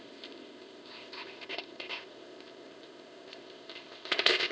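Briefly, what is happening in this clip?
Light scratching.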